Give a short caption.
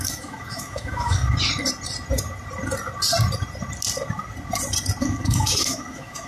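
Large metal tailor's shears cutting through a stack of paper sheets: a series of faint, irregular snips and blade clicks.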